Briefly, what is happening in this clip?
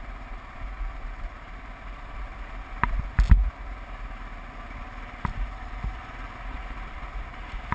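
Motorcycle riding along a dirt road.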